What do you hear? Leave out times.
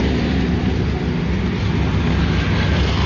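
Road traffic passing close by.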